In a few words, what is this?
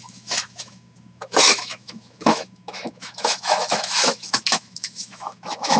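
card pack wrapper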